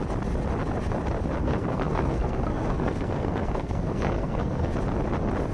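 Wind buffeting the microphone over the steady running rumble of a moving passenger train, recorded from an open door or window of the coach.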